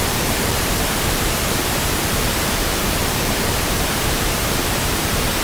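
Correlated pink noise test signal played flat, with no EQ applied: a steady, even hiss that cuts in abruptly and stops abruptly near the end. It is the unequalised reference for judging treble dips.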